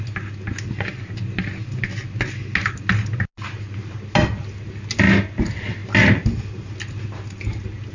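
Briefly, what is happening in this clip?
Spatula scraping thick mashed carrot out of a bowl into a non-stick pan with many small soft squelches and scrapes.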